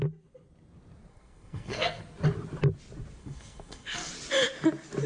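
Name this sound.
laughter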